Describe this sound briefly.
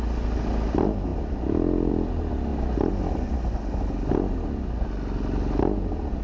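BMW R1200GS Adventure's boxer-twin engine running through an aftermarket SC Project GP exhaust while riding in slow traffic.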